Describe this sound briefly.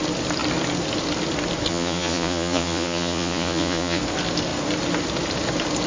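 Bacon-wrapped, battered candy bars deep-frying in hot grease in a frying pan.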